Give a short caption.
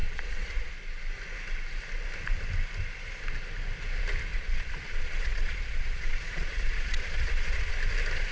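Riding noise on a Kymco Like 125 scooter on a wet road: a steady rush of wind and tyre spray over a low rumble.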